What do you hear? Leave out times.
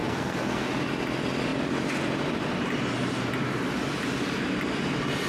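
Class 08 diesel shunter's English Electric six-cylinder engine running with a steady low hum as the locomotive moves slowly along, growing gradually louder as it approaches.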